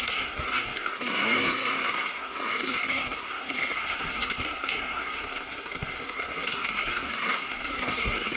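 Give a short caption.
Dirt bike engine picked up by a GoPro in its case on the rider's chest, the throttle opening and closing in short bursts at low trail speed. Frequent knocks and clatter come from the bike over rough ground and brush.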